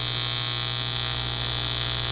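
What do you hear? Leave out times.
Steady buzz and hiss of an AC TIG welding arc on 6061 aluminium tube while the puddle is weaved across a gapped joint.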